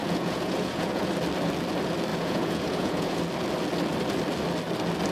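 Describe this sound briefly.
Steady rain falling on a car's windshield and body, with the hiss of tyres on a wet road and engine noise, heard from inside the moving car.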